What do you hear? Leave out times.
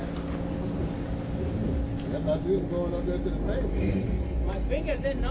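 Jet ski engine idling steadily, with faint voices talking in the background.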